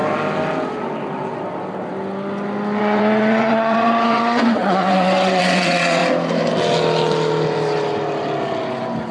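Sports car passing at speed on a racetrack. Its engine note climbs in pitch and loudness as it approaches, drops sharply as it goes by about four and a half seconds in, then fades while falling in pitch.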